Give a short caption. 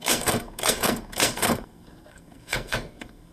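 Typewriter typing: rapid, uneven runs of key strikes on the platen.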